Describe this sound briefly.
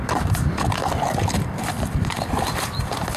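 A horse's hooves on a muddy track, stepping irregularly as it jogs and jigs about on the spot, balking at a water-filled ditch.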